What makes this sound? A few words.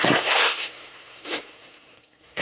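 paper and plastic bag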